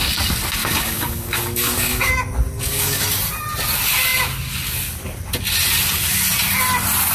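A rake scraping and dragging through chipped limestone gravel in repeated strokes, with chickens clucking a few times.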